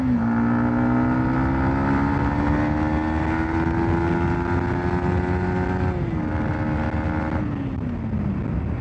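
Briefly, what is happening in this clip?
Yamaha MT-15's single-cylinder engine accelerating hard in third gear, its pitch climbing steadily.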